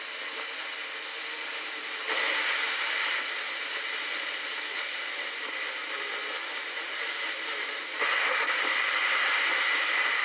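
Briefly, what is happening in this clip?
Road and wind noise heard inside a moving car.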